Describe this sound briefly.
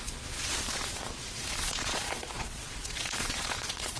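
Long acrylic fingernails scratching and rubbing the fabric of a floral crop top: a dry, crinkly scratching that goes on in short strokes.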